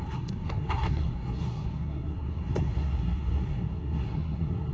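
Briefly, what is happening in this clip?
A few light, sharp clicks and taps from small plastic pieces being handled.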